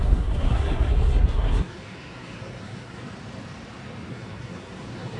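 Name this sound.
wind, traffic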